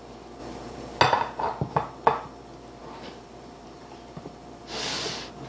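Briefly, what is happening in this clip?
Spoon and dishes clinking and knocking during a meal.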